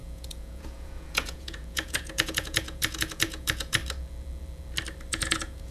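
Computer keyboard typing: a run of separate keystrokes starting about a second in and coming fastest near the end, as a long decimal number full of zeros is keyed into a table cell.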